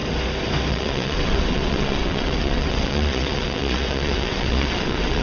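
Steady low rumble of a sportfishing boat's engine, under wind and sea noise.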